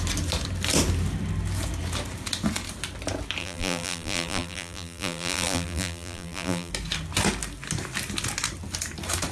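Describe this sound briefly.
Plastic courier mailer bag crinkling as it is handled, cut into with scissors and torn open, with many sharp crackles and clicks of the plastic.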